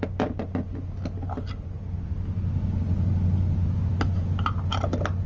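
Plastic Vaseline jar handled on a desk as its lid is taken off: a quick run of small clicks and taps in the first couple of seconds, then another cluster of clicks about four to five seconds in, over a steady low hum.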